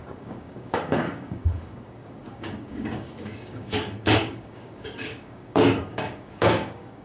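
Things being handled and set down in a home kitchen: a string of scattered knocks and clacks, the loudest of them in the second half.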